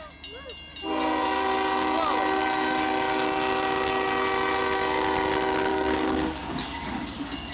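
Diesel freight locomotive's air horn sounding one long, loud chord of several steady tones for about five seconds at close range, starting about a second in and stopping abruptly. Under it the crossing's signal bell rings at a few strokes a second, and after the horn the locomotive rumbles past the crossing.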